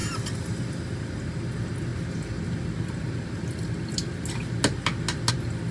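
Water running from a bathroom tap into the sink over a steady low hum, with a few sharp clicks about three and a half to five seconds in.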